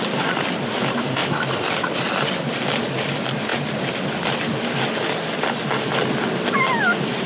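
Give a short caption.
Dry dead plant stalks and grass crackling and rustling as they are pulled by hand from a flower bed, in many irregular sharp clicks.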